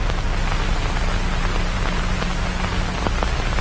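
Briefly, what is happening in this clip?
Steady static-like hiss over a low hum, with scattered faint crackles.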